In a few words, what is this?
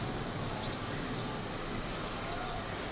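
bird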